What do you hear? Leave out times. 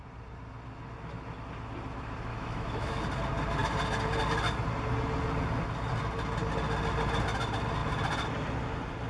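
The engine of a 1989 GMC digger derrick truck running steadily.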